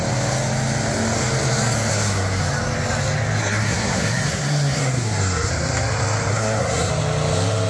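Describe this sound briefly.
Pure stock dirt-track race cars' engines running at speed around the oval.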